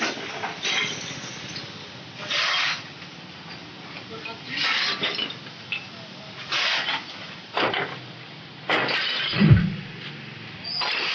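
Marble tiles clinking and scraping against one another as they are stacked on a truck bed, in repeated short clattering bursts every second or two.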